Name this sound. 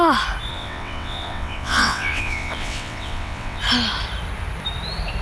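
bird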